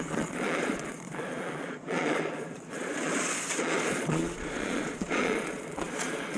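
Mountain bike riding down a rough forest trail: knobby tyres rolling over leaves, dirt and rocks, with the bike rattling over the bumps and one sharp knock about four seconds in.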